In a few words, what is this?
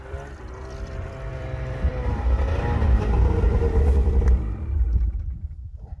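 snowmobile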